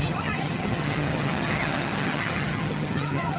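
Small sea waves breaking and washing over the shallows, a steady rushing surf, with wind buffeting the microphone. Distant voices and shouts of bathers rise over it now and then.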